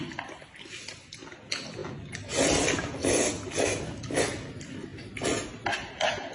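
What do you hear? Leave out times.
People slurping noodles and chewing: a run of short slurps.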